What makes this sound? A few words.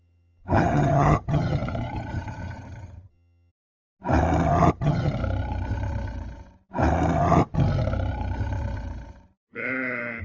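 elephant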